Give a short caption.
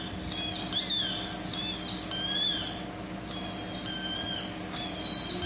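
A white husky-type dog whining and yodelling through a phone's speaker.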